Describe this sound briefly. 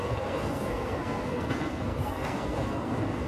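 JR East E233 series electric train running at speed through a tunnel, heard from the leading cab: a steady rail and running roar with a constant tone in the hum, and a few faint clicks.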